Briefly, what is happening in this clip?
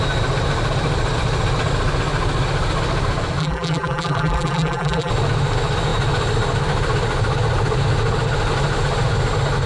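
Steady low rumble of an inland motor cargo ship's diesel engine passing close by on the river.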